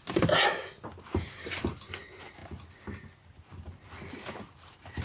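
Soft clicks, light knocks and a brief rustle as the plastic in-tank fuel pump module of a Skoda Octavia Mk3 is eased up out of the diesel tank opening against absorbent pads.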